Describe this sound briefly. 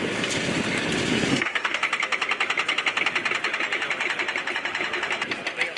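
Diesel engine of a truck-mounted grapple crane running with a rapid, even knock, mixed with indistinct voices.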